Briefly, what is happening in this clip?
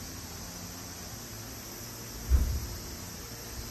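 Steady rushing of water, an even hiss with no rhythm.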